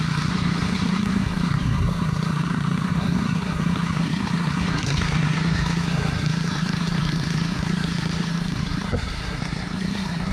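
Honda engine of a Ryan Lawnaire walk-behind core aerator running steadily under load as the aerator pulls plugs from the lawn, with one sharp knock near the end.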